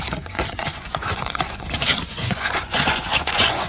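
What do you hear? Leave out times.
Trading-card pack wrappers being torn and crinkled.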